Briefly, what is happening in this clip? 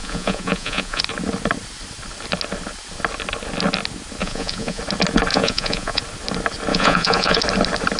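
Snowboard sliding through snow.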